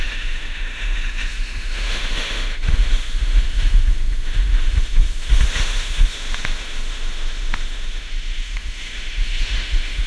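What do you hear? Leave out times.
Snowboard base and edges scraping and hissing over packed snow while riding downhill, with wind buffeting the microphone as a low rumble.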